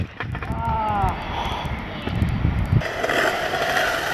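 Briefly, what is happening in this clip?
Skateboard wheels rolling on rough asphalt, broken by many sharp wooden clacks of tail pops, landings and boards slapping the pavement on bails.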